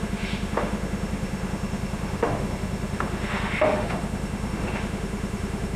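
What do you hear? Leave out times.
Table saw's rip fence being slid along its rail and set: a few light knocks and clicks.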